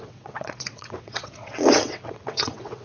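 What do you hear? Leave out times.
A man chewing saucy Manchurian pieces and fried rice close to the microphone: a steady stream of sharp, wet mouth clicks and smacks.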